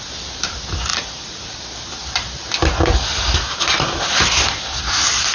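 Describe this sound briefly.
Paper being handled and pressed onto a journal page: a few soft taps and crinkles.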